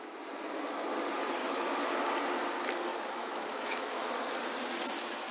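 A vehicle passing on the street: a rushing noise that swells over a couple of seconds and then slowly fades, with a few faint ticks on top.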